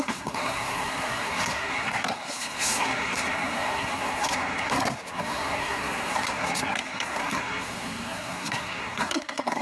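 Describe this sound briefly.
Skateboard wheels rolling on concrete, broken by about a dozen sharp wooden cracks of the tail popping and the board slapping down as fakie 360 flips are tried.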